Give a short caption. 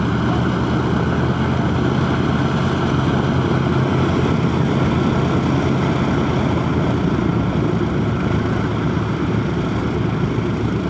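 Radial piston engines of warbird aircraft running on the ground at low power, a steady propeller-driven rumble.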